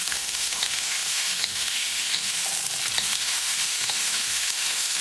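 Sliced bell peppers and onion sizzling in hot oil in a nonstick wok as a wooden spatula stirs them, with scattered light scrapes and taps of the spatula against the pan.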